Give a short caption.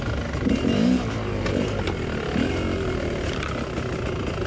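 Two-stroke dirt bike engine of a 2018 GasGas 250XC being ridden on trail.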